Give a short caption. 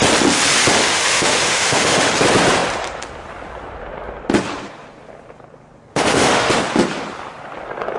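A 284-shot, 25 mm consumer firework cake firing its last shots.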